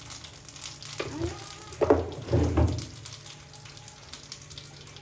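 Cumin seeds sizzling and crackling in hot oil in a small pan, a tempering for the dish, with a few louder bumps between about one and three seconds in.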